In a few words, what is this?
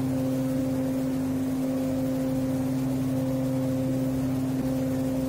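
smart speaker motor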